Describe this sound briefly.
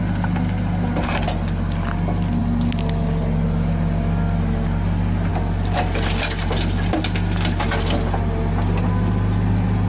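Case 770 backhoe loader's diesel engine running steadily, its pitch shifting as the hydraulics work. Several times the bucket scrapes and crunches through stony soil.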